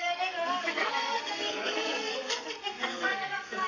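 Several people talking over one another: continuous overlapping chatter.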